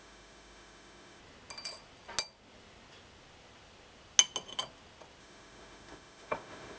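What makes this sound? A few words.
metal parts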